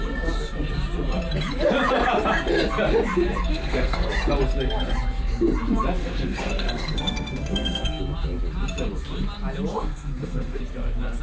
cafe bar, familiar atmosphere, people having breakfast, dinner or beer.
Hamburg, Germany